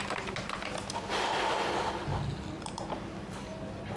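Typing on a computer keyboard: a quick run of key clicks in the first second, a brief soft rustle, then a few more keystrokes about three seconds in.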